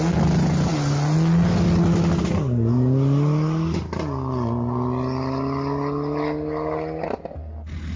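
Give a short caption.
Tuned VW-group PD TDI diesel engines revving through their exhausts: the note climbs sharply with each blip of the throttle and drops back to idle, over and over.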